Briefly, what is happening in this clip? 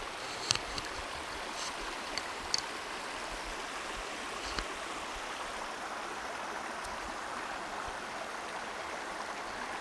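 Shallow creek water running steadily over a small rocky cascade.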